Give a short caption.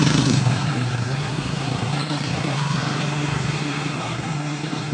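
Road traffic: motorcycles and a motorcycle tricycle running close by with a steady low engine hum.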